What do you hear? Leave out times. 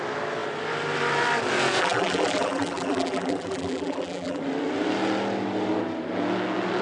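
Street stock race cars' engines running on a dirt oval.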